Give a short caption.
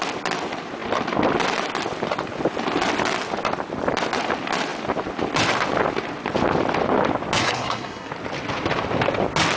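Daytime aerial fireworks.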